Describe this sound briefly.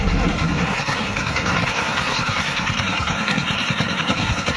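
Single-cylinder diesel engine of a two-wheel hand tractor running steadily under load as its cage wheels churn through a flooded rice paddy.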